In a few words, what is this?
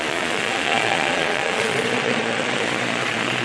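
fan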